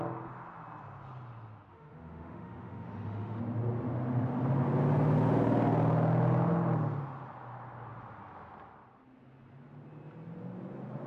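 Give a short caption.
Mercedes-Benz W212 E500's V8 breathing through an MEC Design stainless-steel aftermarket exhaust, "Earthquake" sound version.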